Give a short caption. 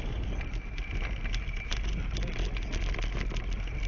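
Two-dog scooter rolling fast over a grass track: a continuous low rumble of wheels and wind on the microphone, with a steady high whine and frequent sharp rattles and clicks from the rig.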